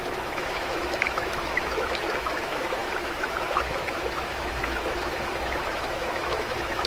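Steady woodland ambience: an even rushing hiss with a low rumble and faint scattered high chirps, cutting in abruptly at the start.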